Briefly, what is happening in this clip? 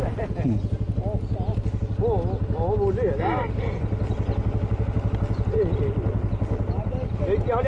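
Small motor scooter engine idling steadily with a fast, even beat, while men's voices talk over it.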